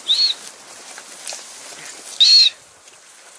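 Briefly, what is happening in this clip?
A bird calling.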